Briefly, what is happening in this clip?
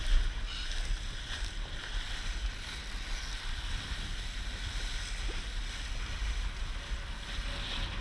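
Wind buffeting the microphone of a deck-mounted GoPro, over water rushing and splashing against the hull of a Laser dinghy sailing fast in strong wind. A few sharp knocks stand out.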